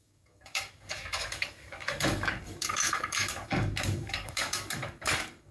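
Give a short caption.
Close handling noise.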